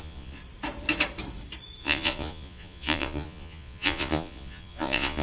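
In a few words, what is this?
hand tools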